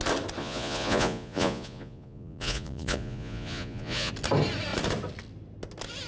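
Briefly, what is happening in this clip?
Cordless impact wrench running engine-mount nuts down in several short spells, spinning freely with a high whine.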